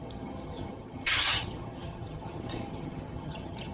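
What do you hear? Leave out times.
Someone eating papad, with faint mouth clicks throughout.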